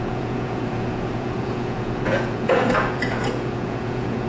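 Glassware clinking in a kitchen cabinet as a glass is taken down from the shelf: a quick cluster of about five light knocks about halfway through, the second the loudest.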